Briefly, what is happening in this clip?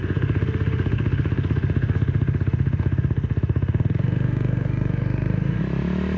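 KTM Duke 390's single-cylinder four-stroke engine through an Akrapovič exhaust, idling steadily after a fresh start.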